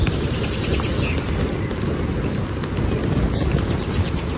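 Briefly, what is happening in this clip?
Outdoor forest ambience.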